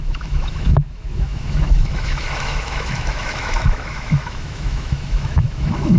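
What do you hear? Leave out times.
Paddle strokes and water splashing around a Prijon Seayak 500 LV sea kayak on the open sea, with wind rumbling on the action camera's microphone.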